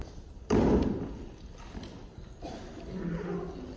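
A single heavy thud about three-quarters of a second in, with a short ringing tail, as a set piece is put down on a wooden stage floor.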